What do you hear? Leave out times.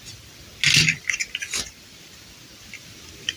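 Small hard-plastic doll figures and a clip-on plastic dress being handled and snapped together: bursts of light clicking and rattling, with a couple of single knocks.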